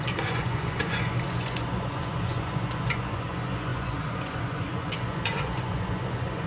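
A few light metallic clicks of tongs against a nonstick frying pan as dried fish is turned in shallow oil. Underneath run a faint frying sizzle and a steady low hum.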